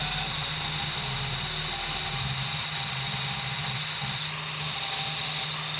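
Angle grinder running at speed, its wheel grinding the tip of a steel hex-shank bit to a point: a steady high whine over a low hum.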